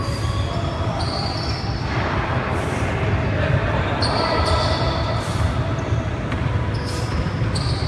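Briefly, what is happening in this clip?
Gym room ambience: a steady low hum under indistinct background voices.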